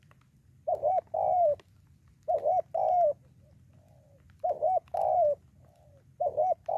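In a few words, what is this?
dove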